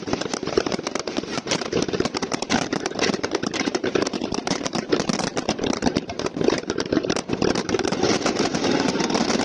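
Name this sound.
fireworks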